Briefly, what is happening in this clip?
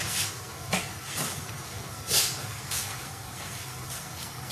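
A kitchen cabinet's glass door being opened and shut, with knocks and clatters of things being moved about inside it.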